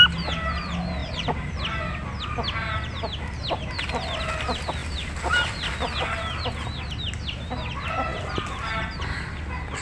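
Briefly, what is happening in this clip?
Domestic fowl calling.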